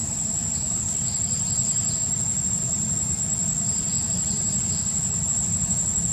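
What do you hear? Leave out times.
Steady high-pitched drone of insects.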